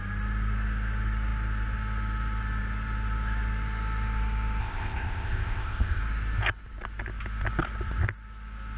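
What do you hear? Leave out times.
Dive boat's engine running steadily with a low hum and a few fixed whining tones.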